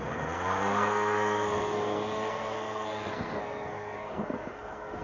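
Moped scooter engine accelerating hard as it pulls away: its note climbs over the first second or so, then holds steady and slowly fades with distance, over wind noise.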